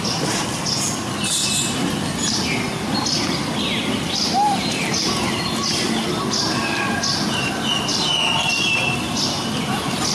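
Birds chirping: short, high chirps repeating at a fairly even pace, a little faster than one a second, over faint steady background noise.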